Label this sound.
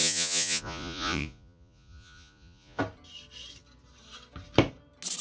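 sandpaper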